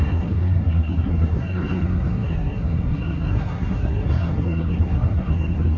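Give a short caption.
Steady low engine rumble with a faint, steady high-pitched whine above it.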